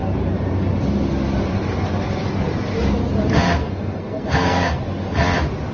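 Steady hum of garment-factory machinery, with an industrial sewing machine run in three short bursts about a second apart around the middle.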